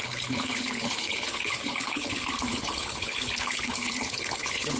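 Water pouring from an inlet pipe and splashing steadily into a fish pond.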